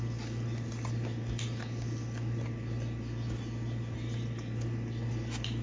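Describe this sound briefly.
A person eating rice and chicken by hand: scattered wet chewing and lip-smacking clicks over a steady low hum.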